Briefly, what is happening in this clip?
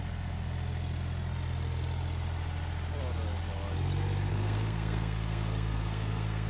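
John Deere 5050D tractor's three-cylinder diesel engine running under heavy load, hauling a trolley of about 190 quintals of soil.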